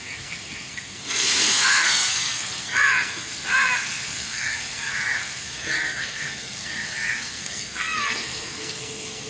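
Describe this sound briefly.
A crow cawing repeatedly, about eight caws, the first few loudest.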